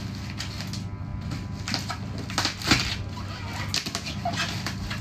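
Bubble wrap and plastic packaging crinkling and rustling as it is pulled off a cardboard box, in irregular crackles.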